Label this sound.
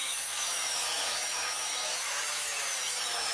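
angle grinder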